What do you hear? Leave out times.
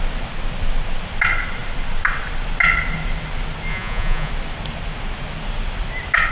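Wild turkey calling.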